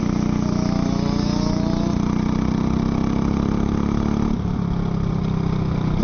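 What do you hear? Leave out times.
Briggs & Stratton LO206 single-cylinder four-stroke kart engine running hard on track, heard from the driver's seat. Its pitch rises again and again as the kart accelerates out of the corners and drops back when he lifts off.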